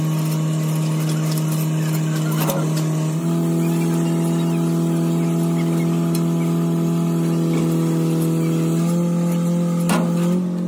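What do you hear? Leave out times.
Electric angle grinder with a flap disc running at a steady whine on a steel plate.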